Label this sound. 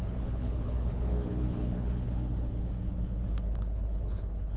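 truck engine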